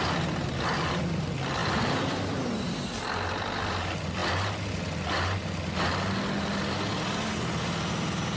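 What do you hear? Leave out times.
Motor vehicle engine sounds in separate pieces. There is a short stretch of engine sound, a gap.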